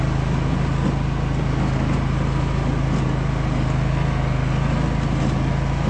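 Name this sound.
lawn mower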